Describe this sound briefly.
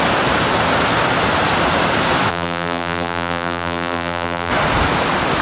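Fast-flowing mountain stream rushing over rocks: a steady, even rush of water.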